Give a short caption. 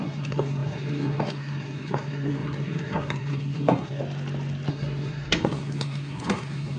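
Wooden spatula stirring thick papaya purée frying in ghee in a non-stick pan: a soft sizzle with irregular scrapes and taps of the spatula against the pan, over a steady low hum.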